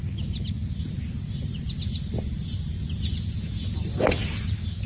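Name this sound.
golf club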